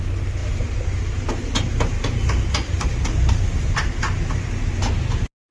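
Irregular light metallic clicks and taps of bike parts and tools being handled as a motorcycle's swing arm and axle are fitted back in, over a steady low hum. The sound cuts out for a moment near the end.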